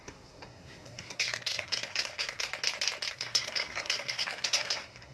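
Aerosol spray-paint can being shaken hard, its mixing ball rattling in quick even clicks, about seven a second, from about a second in for nearly four seconds: the paint is being mixed before spraying.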